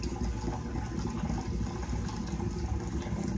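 Fermenting mead must pouring in a steady stream from a plastic bucket through a funnel into a glass carboy, a continuous splashing fill.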